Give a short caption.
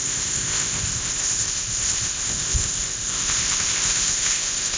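Spinach sizzling steadily in olive oil in a non-stick frying pan as it wilts.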